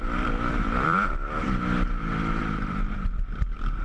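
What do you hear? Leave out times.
Honda CRF single-cylinder four-stroke motocross bike engine revving up and down as it is ridden around a dirt track, with wind buffeting the helmet-mounted camera.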